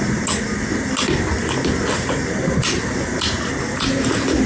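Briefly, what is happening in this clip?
Close-miked chewing of chatpate, a crunchy spicy puffed-rice snack.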